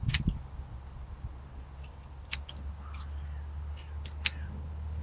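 Scissors snipping ultra-fine insect mesh netting: a few faint, sharp snips at irregular intervals, three of them close together a little past the middle.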